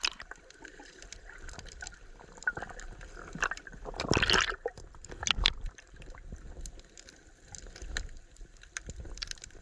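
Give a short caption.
Underwater churning of a snorkeler's swim fins kicking: bubbles and sloshing water in irregular surges, with scattered sharp knocks.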